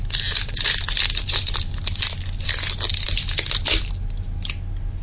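Foil booster-pack wrapper of Pokémon trading cards being torn open and crinkled in the hands, a run of crackling rustles, with one sharp snap just before four seconds in.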